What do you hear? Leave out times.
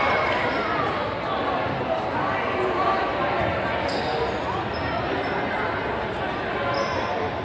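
Indoor volleyball play in a reverberant school gym: the ball being struck again and again, brief sneaker squeaks on the court, and players calling and spectators shouting.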